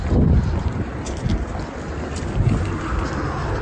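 Wind buffeting the phone's microphone in uneven gusts, the loudest near the start, over a low hum of road traffic.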